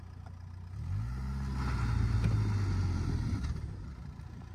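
An SUV's engine revs up about a second in, holds for a couple of seconds and then falls back as the car strains to pull a hitched caravan out of deep snow.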